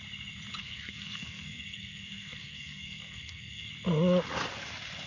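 Steady high chirring of night insects over a flooded rice paddy, with a few faint small ticks as a hand works in the shallow water. About four seconds in, a brief, loud, low wavering call stands out above the chirring.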